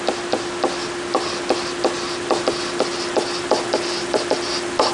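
Stylus tapping and clicking against a tablet surface while handwriting, an irregular run of short sharp clicks a few times a second, over a faint steady hum.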